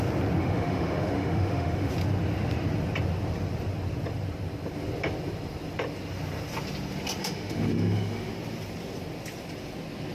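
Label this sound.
car engine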